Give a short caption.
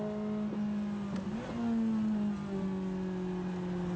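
Ferrari 430 Scuderia's 4.3-litre V8, heard from inside the cabin, pulling hard on track: its pitch climbs under acceleration and drops sharply at each quick gear change, over and over, with a few short revving blips.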